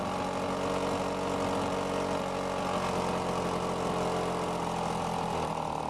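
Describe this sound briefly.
Lawn-Boy two-stroke mower engine running.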